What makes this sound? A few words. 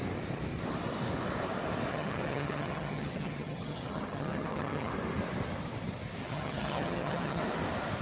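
ocean waves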